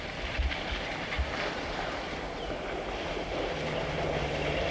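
Water splashing and rushing as two elephants wade and push through a shallow river, with a few low thumps in the first second and a half and a short low hum about four seconds in.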